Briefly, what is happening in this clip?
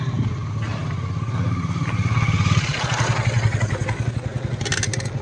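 Mountain bike being ridden.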